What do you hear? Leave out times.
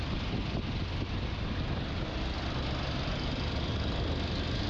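Honda X-Blade 160's single-cylinder engine running steadily while the motorcycle is ridden along at road speed, heard from the rider's seat together with steady wind and road noise.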